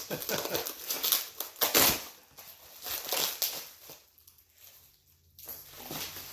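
Packaging being torn open and crumpled by hand: crackling, ripping paper and cardboard, with a loud rip about one and a half seconds in and a short lull past the middle before the rustling resumes.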